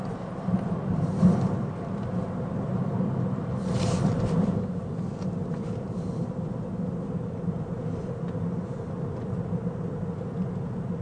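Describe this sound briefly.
Steady road and tyre noise inside a 2019 Toyota Corolla hatchback's cabin as it coasts with the foot off the accelerator.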